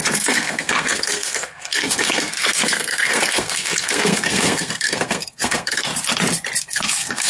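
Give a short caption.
A small flathead screwdriver prying and scraping at the plastic chrome trim and clear bezel of a Mercedes-Benz C-Class headlight, with a dense run of small plastic clicks, rattles and scrapes broken by a few brief pauses.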